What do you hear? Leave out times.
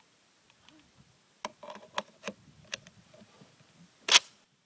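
A series of light metallic clicks and knocks from a MAS 1944 semi-automatic rifle being handled.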